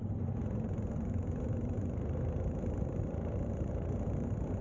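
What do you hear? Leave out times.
Go-kart's small petrol engine running steadily under way, heard from on board the kart.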